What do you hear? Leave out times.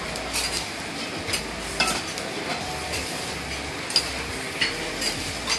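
Metal spatulas scraping and clacking against a steel teppan griddle as okonomiyaki are cooked.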